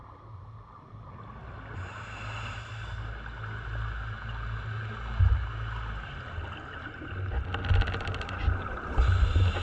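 Muffled underwater ambience picked up through a camera housing: a steady low rumble of water moving past, with a single thump about halfway through and a short spell of fine crackling ticks near the end.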